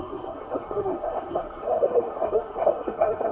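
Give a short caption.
Birds calling.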